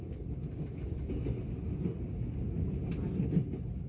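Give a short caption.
Passenger train running on the rails, heard from inside the carriage: a steady low rumble with a few faint clicks.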